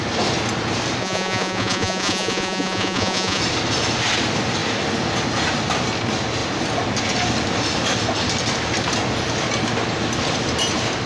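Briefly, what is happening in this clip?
Automatic glass-vial inspection machine running: a steady, dense clatter of many small clicks as glass vials rattle through its chain-driven conveyors and star wheels.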